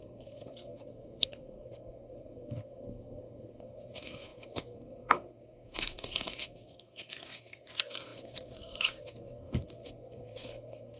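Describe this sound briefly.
Hands handling slime and plastic slime containers, giving bursts of crackling, crunching clicks.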